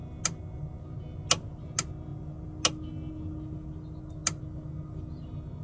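A 40 amp automotive relay clicking five times at irregular intervals, each click sharp and short. Every click is the relay snapping open or shut as its momentary switch is tapped on the control panel's phone app.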